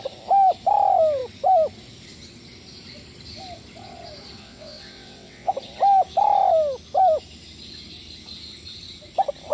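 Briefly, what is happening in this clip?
Spotted dove (tekukur) cooing.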